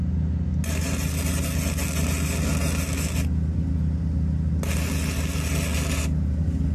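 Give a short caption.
Flux-core MIG welding.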